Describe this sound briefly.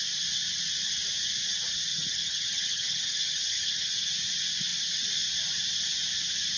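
Steady high-pitched insect drone that holds at an even level without a break.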